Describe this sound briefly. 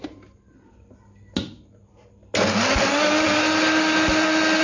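Electric blender running on falsa berries and water, pureeing them into juice.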